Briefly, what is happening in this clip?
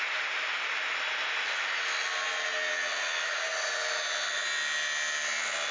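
Makita angle grinder with a 230 mm cutting disc cutting through a workpiece: a loud, steady abrasive grinding whine.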